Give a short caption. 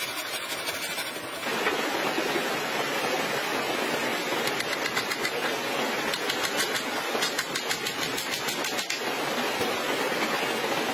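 Steady running water of a stream, with the sharp knocks of a machete chopping and trimming bamboo poles.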